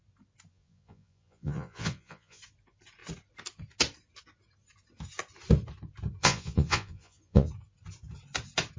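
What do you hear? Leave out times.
Handling noise from reassembling a tablet.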